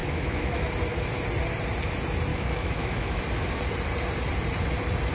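Parked diesel coach engines idling: a steady low rumble with a steady hum above it.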